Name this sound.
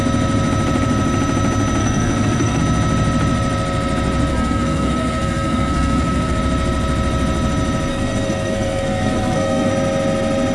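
machine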